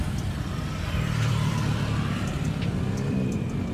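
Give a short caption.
Jet airliner engines running with a steady rumble on the runway.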